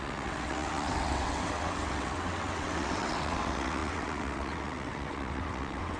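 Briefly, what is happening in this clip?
Steady road traffic noise on a city street, with a continuous low engine rumble from passing vehicles.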